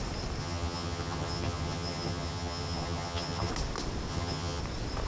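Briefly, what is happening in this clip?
Steady high-pitched insect trill, like a cricket, pulsing evenly throughout, over faint outdoor background noise.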